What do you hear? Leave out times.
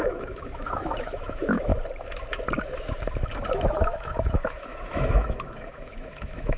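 Sea water sloshing and gurgling around an action camera held just under the surface, heard muffled through the camera's waterproof housing.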